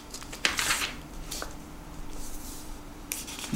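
Glossy catalog pages being turned and brushed by hand: several short, soft paper rustles.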